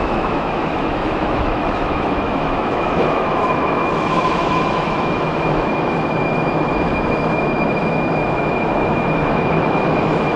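Metro train running on the track, a steady rumble with a constant high-pitched whine, and a second fainter tone briefly about three and a half seconds in.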